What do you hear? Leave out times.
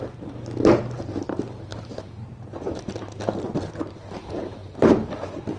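Cardboard box flaps being handled and pushed aside, rustling and scraping.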